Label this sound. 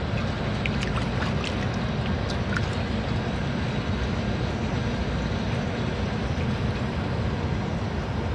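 flowing water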